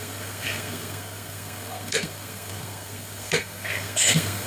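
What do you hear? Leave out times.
Computer mouse clicks, a dozen or so sharp clicks at irregular intervals, over a faint steady hum.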